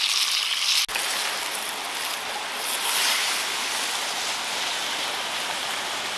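Chicken pieces sizzling in hot oil in a clay cazuela. About a second in, the sizzle breaks off abruptly and the steady rushing of a flowing stream takes over.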